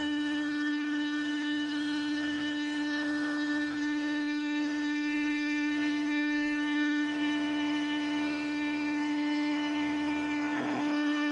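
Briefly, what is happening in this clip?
A signal horn sounding one long, unbroken blast at a steady pitch, the signal that accompanies a ship being launched down the slipway.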